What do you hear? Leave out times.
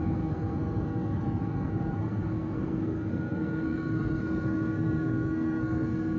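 Cabin sound of a Boeing 737-800's CFM56-7B turbofan engines at takeoff power during the takeoff roll.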